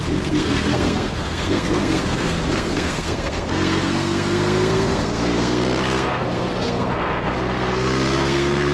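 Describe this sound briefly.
Honda motorcycle engine running as it is ridden through traffic.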